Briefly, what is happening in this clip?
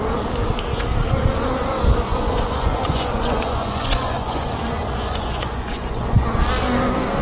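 Honeybees buzzing at a hive entrance as they fly in and out, the hum of their wings wavering in pitch as individual bees come and go. A few soft low bumps break in now and then.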